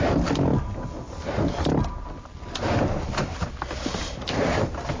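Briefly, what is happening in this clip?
Norcold 1200 RV refrigerator being worked out of its wall cabinet: irregular scraping, creaking and knocking as the fridge is rocked and slid against the cabinet opening and the wooden boards laid on the floor.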